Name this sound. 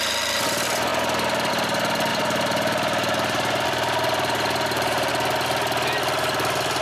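airplane engine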